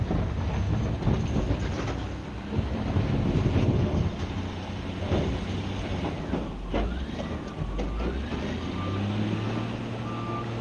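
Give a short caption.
Heavy diesel engine of a Cat 966G wheel loader running under load.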